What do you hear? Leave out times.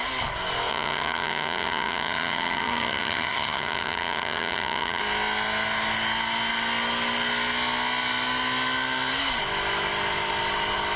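Suzuki Swift Sport rally car's four-cylinder engine pulling hard under full throttle, heard at the front bumper.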